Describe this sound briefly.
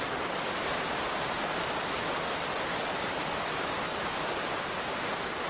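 Steady rushing of water from a waterfall and the rocky mountain stream tumbling over boulders below it.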